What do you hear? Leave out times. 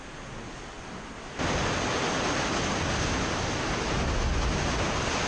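Sea surf washing against the rocks of a sea cave.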